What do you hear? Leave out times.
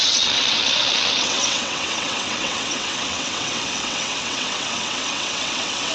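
Tipper truck running with its bed raised as it dumps a load of sand.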